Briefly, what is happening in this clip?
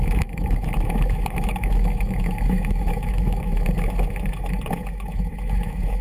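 Steady, loud wind and ride noise on a GoPro camera carried on a mountain bike descending a rocky dirt trail, with frequent knocks and rattles from the bumps.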